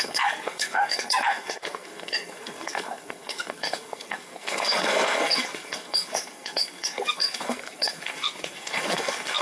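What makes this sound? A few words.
coot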